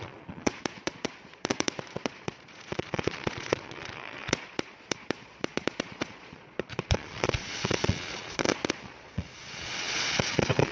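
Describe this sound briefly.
Aerial fireworks display: a dense, irregular run of shell bursts and bangs.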